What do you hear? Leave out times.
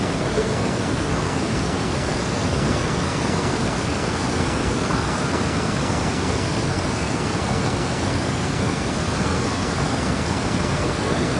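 Steady rush of falling water from water-park play fountains, including a mushroom-shaped fountain pouring a ring of water into a shallow pool.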